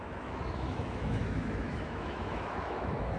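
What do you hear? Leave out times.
Street traffic: a motor vehicle passing close by.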